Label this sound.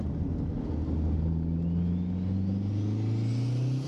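car engine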